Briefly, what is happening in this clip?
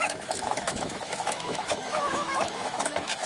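Manual chain hoist being worked by hand, its chain rattling and clicking in a quick, irregular series of small metallic clicks.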